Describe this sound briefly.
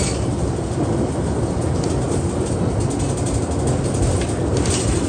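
A bus in motion: engine and road noise with frequent rattles.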